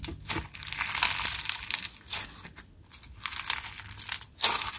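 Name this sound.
slime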